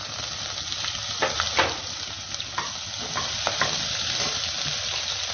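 Green chillies, fenugreek seeds and ajwain sizzling in hot mustard oil, a steady frying hiss, while a perforated metal spatula stirs them, with a few scrapes and clicks against the pot.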